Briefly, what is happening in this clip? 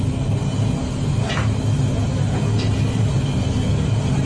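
Steady low rumble of a commercial kitchen's lit gas burners and extractor hood running, with a few faint clinks of the long stirring paddle against a steel pot.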